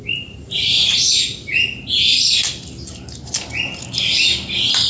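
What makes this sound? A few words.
scissors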